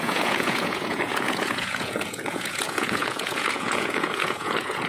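Dense, irregular crackling and rustling of a netted catch of fish being handled, with the net and fish scraping and flapping together.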